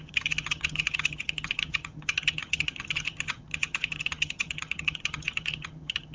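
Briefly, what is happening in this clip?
Continuous fast typing on a Monokei Kei R2 mechanical keyboard with stock KTT Strawberry V2 linear switches on a polypropylene plate, under dye-sub keycaps.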